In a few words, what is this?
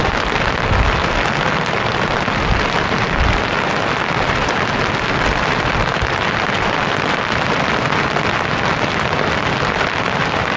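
rain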